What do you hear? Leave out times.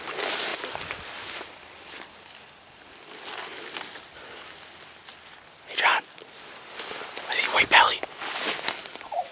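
Dry weeds and brush rustling and swishing against clothing as a person walks through a tall weedy field, with footsteps and irregular louder swishes where stems scrape close by.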